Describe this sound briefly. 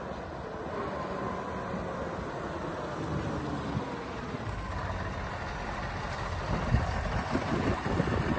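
Truck engine sounds: early on an engine sound falling in pitch.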